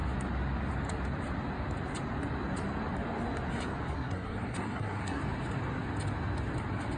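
Steady low rumble of city traffic, with scattered faint light ticks.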